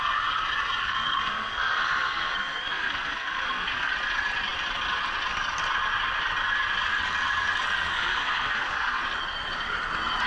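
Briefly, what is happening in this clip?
HO-scale model train running on track, heard close up from a car in the train: a steady mechanical clatter and whir of wheels and running gear.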